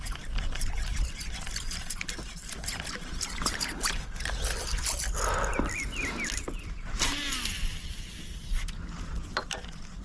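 Water trickling and lapping around a kayak, with scattered small knocks and clicks and a few short chirps near the middle.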